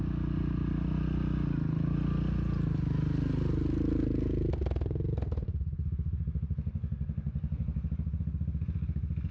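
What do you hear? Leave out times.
ATV engine running on a trail ride, its pitch rising and falling with the throttle.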